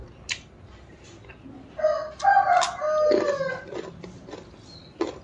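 A rooster crows once, about one and a half seconds in: one drawn-out call of nearly two seconds that drops in pitch at the end. Sharp crunching clicks of raw carrot being bitten and chewed come through on and off around it.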